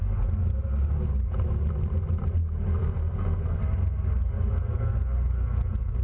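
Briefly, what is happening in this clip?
Quad bike (ATV) engine running under way, its note rising and falling with the throttle over a heavy low rumble, with a few short knocks along the way.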